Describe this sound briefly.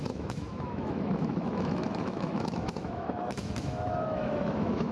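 Aerial fireworks display: many shells bursting in quick succession, a stream of sharp bangs and crackles over a continuous rumble.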